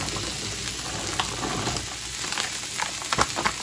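Chum salmon fillets frying in hot oil in a cast-iron pan: a steady sizzle with scattered crackling, and a few sharper clicks a little after three seconds in.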